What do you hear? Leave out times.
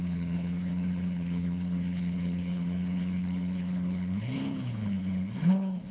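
Lamborghini Aventador LP700-4's naturally aspirated 6.5-litre V12 idling steadily.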